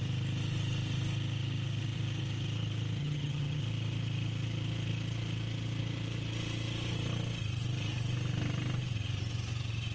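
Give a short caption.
Motorcycle engine of a tricycle running steadily as it rides along, heard from inside the sidecar cab, with the engine speed shifting a little a few times.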